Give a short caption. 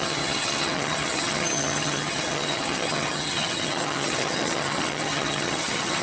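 Popcorn processing line running: a steady, dense mechanical rattle and rubbing noise from the inclined cleated belt conveyor and rotating sifter drum as they carry popped corn.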